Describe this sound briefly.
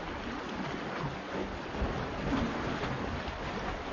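Sea waves washing against the rocks at the water's edge, with wind buffeting the microphone.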